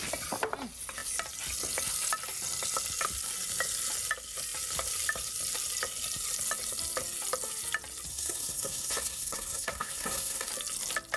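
Whole spices (cinnamon, cloves, cardamom, black peppercorns) sizzling in hot oil in a pressure cooker while a spoon stirs them. Frequent irregular sharp clicks from the spoon scraping and the spices popping sound over a steady frying hiss.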